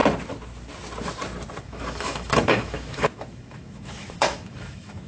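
Plastic air inlet cover of a 2003 Honda Accord being fitted back into place by hand: a handful of light plastic clicks and knocks, the sharpest about four and a half seconds in.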